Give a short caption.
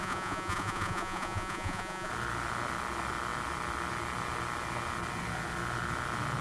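Steady background hiss with a low hum and rumble and faint steady tones, the camcorder audio track's own noise on a dark recording.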